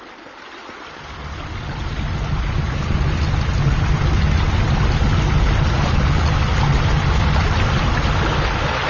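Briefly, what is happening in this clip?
Steady rushing and splashing of flowing water, like a small waterfall or spillway.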